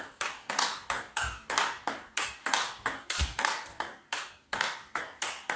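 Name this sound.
table tennis ball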